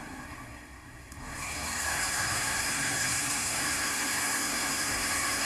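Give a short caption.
Blower of a Toplink PVC hot-air welding machine: after a short dropout and a soft hiss.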